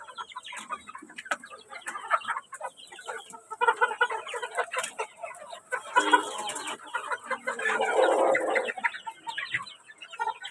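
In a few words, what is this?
chicken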